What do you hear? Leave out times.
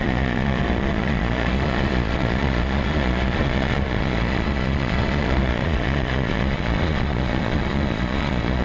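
Heavy wind rush over a GoPro mounted on a sport motorcycle's fairing at high road speed, with the bike's engine running steadily underneath.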